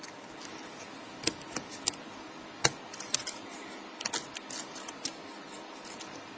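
Lock pick and tension wrench working the pins of a pin-tumbler lock: scattered, irregular sharp metal clicks, the loudest about two and a half seconds in, over a steady faint hum.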